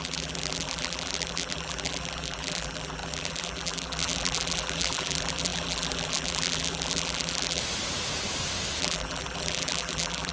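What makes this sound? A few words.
waterfall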